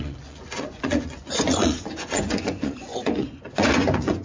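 Manual window regulator scraping and knocking against the sheet-metal inner panel of a 1996–2000 Honda Civic door as it is worked out through the access hole. Irregular scrapes and knocks, with a louder scrape near the end.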